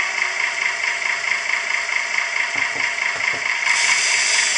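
Sound-decoder loudspeaker of an REE model Moyse locotracteur playing a diesel engine running steadily while the locomotive stands still. A few faint clicks come about three seconds in, and a loud burst of air hiss starts near the end.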